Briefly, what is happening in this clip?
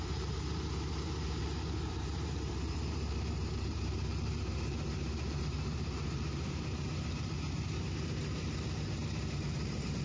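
Diesel-electric locomotive engine idling with a steady low hum.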